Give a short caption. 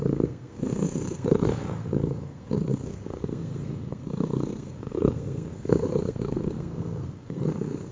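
A cat purring.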